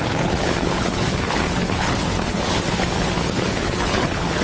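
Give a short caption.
Quadcopter drone's motors and propellers buzzing steadily, with wind noise on the microphone.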